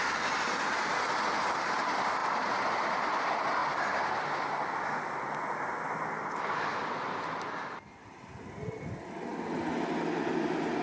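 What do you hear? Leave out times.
An ICE high-speed train running past.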